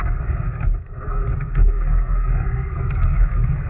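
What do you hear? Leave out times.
Remote control car running, heard from a camera mounted on the car: a steady motor whine over a low rumble of wheels and chassis on the ground.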